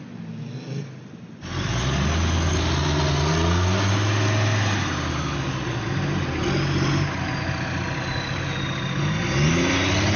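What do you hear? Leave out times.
Off-road 4x4 engines working in deep mud.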